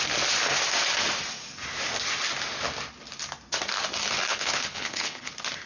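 Small clear plastic bags of diamond-painting drills crinkling as they are handled. The crinkling comes in fits and starts, dropping away briefly twice near the middle.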